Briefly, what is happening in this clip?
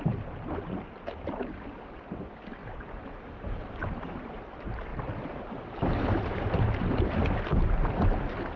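Water splashing and rushing around a kayak as it is paddled along, with no steady tone.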